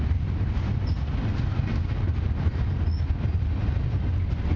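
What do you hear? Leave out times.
Freight cars of a long mixed train rolling past, tank cars and double-stack container well cars: a steady, even rumble of steel wheels on rail, with faint brief high squeaks now and then.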